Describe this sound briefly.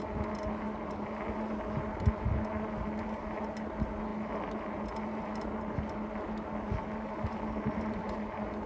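Electric bike hub motor whining steadily while riding, with wind buffeting the microphone and a few short knocks from bumps in the road surface.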